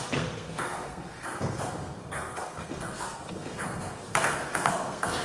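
Table tennis ball being struck by bats and bouncing on the table: sharp clicks, spaced out at first, then a quick run of about five in the last second and a half as the rally goes on.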